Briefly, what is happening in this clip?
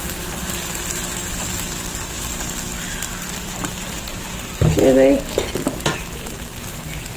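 Takoyaki batter sizzling in the oiled wells of a hot cast-iron takoyaki pan as it is squeezed in, a steady gentle frying hiss.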